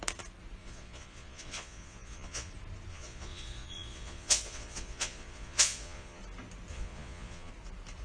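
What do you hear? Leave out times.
Corn cob roasting directly over a gas stove burner: its kernels crackle and pop in sharp, irregular snaps, a dozen or so, over a low steady rumble of the flame.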